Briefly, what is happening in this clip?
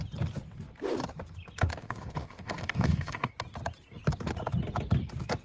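Hand work on a plastic RV power inlet: irregular clicks, taps and knocks of a screwdriver against the plastic inlet housing and cover, with low thumps and rustling.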